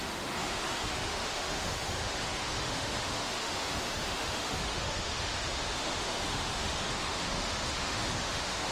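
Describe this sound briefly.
Mountain waterfall pouring down over rocks: a loud, constant rushing noise that does not let up.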